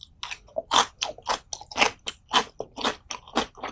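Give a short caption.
Close-miked crunching and chewing of crisp food.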